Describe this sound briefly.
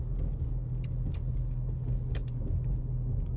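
Steady engine hum and tyre drone inside the cabin of a car driving slowly, with scattered light ticks and rattles.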